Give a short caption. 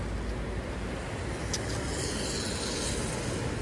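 Steady low outdoor rumble, like traffic or wind.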